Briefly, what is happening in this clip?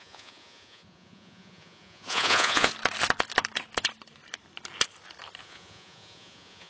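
Car tyre rolling over and crushing packaged foods and plastic containers.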